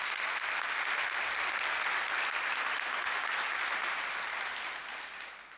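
Audience applauding, with a few sharp individual claps standing out, dying away near the end.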